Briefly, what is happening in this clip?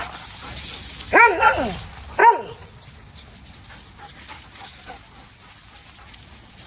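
Dog barking in two short bouts.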